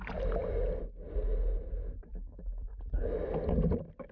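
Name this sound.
breathing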